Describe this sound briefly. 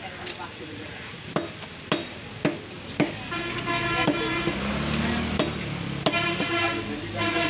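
Cleaver chopping beef on a wooden tree-stump block: about ten sharp, irregular chops.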